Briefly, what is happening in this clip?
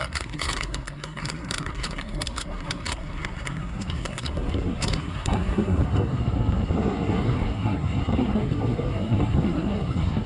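Road bike rolling over cobblestones, its frame and handlebar-mounted camera rattling with rapid irregular clicks.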